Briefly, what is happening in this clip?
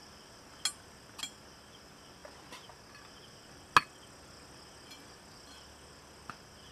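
Spoons and forks clinking and scraping against plates and a serving pan as food is dished out and eaten, in scattered sharp clinks that come in small clusters. A steady high insect drone goes on underneath.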